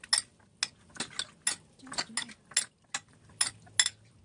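Metal spoon and fork clinking against a ceramic bowl while chicken wings are mixed in their marinade: about a dozen sharp, irregular clinks.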